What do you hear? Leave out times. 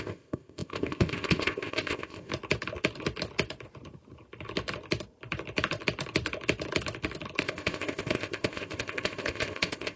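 Computer keyboard being typed on fast: a dense, continuous stream of key clicks that stops briefly a few times.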